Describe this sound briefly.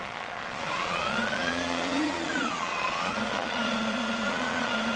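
Kalmar 15-tonne forklift's diesel engine running under load. Its speed rises and falls several times, holding steady between changes, with a higher whine that follows the engine's pitch.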